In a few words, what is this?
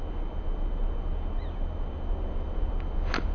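golf shot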